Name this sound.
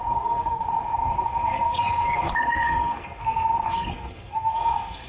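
bird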